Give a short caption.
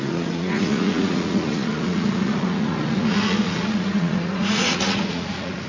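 Drift cars' engines revving up and down quickly as the cars slide past one after another, with short rushes of tyre noise on the wet track now and then.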